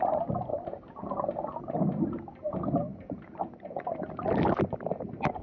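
Muffled gurgling and sloshing of seawater heard through a camera held underwater, ending near the end in a run of sharp splashes as the camera breaks the surface.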